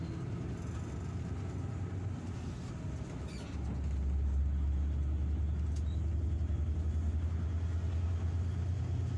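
Hino RK8 R235 bus engine running under way, heard from inside the passenger cabin: a steady low drone that grows louder and deeper about three and a half seconds in, as under harder pulling. The sound cuts out for a moment near the end.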